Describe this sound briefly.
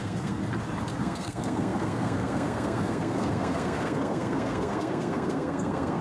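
A narrow-gauge steam train running past on the track.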